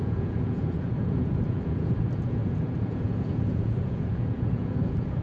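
Steady low rumble of a car driving at speed, heard from inside the cabin: tyre and engine noise.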